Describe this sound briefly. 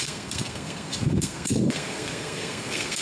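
Aluminium tent pole sections clinking and clicking against each other as they are unfolded and joined.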